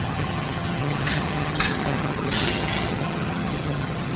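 Short rustles of papers and a document folder being handled, four or so brief scrapes over a steady low room hum.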